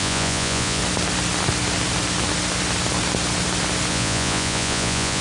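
Steady hiss with a low hum, the background noise of an old film soundtrack, with a few faint clicks.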